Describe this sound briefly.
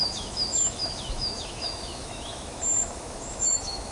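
Outdoor ambience of small birds chirping in quick runs of short, high notes, repeating throughout over a steady low rumble.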